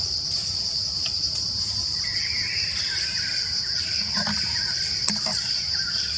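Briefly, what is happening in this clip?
Forest insects droning steadily on one high pitch.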